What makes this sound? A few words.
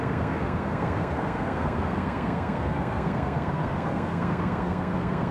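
traffic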